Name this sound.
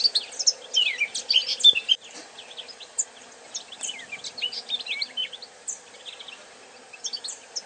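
songbirds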